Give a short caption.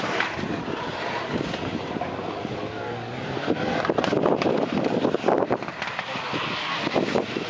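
Rally car engine revving up and down hard as the car slides through a wet gravel turn, with spray and gravel noise under it.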